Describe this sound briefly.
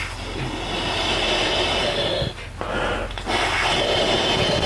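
Breaths blown into a soft silicone hippo balloon.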